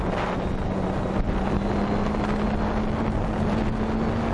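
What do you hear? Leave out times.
Fiat 850 Spyder's small four-cylinder engine heard from the open cockpit on an autocross run: it holds steady revs.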